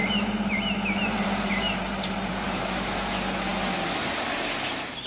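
A dump truck's engine running steadily as its hydraulic hoist tips the loaded bed, with a broad hiss of soil sliding out of the tipper. The engine's steady hum stops about three and a half seconds in, and the hiss fades soon after. A few bird chirps sound early on.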